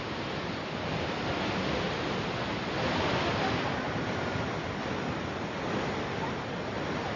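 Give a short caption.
Steady roar of Niagara Falls: a continuous rush of falling water, swelling slightly a couple of times.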